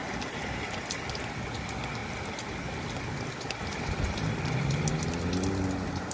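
Steady rain shower hiss with scattered sharp drip ticks. About four seconds in, a low hum swells for around two seconds, then fades.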